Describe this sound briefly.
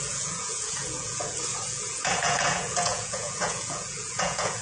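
Chopped onion and garlic sizzling steadily in a frying pan as they are stirred with a wooden spatula.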